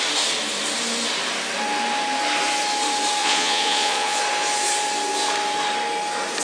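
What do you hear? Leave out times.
CO2 laser cutting machine running while it cuts acrylic: a steady hissing machine noise.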